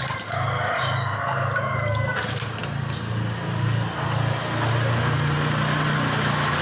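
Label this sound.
water splashing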